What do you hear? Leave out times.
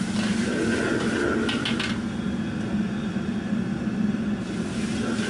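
Steady roar of a restaurant gas wok burner under a wok as noodles are stir-fried.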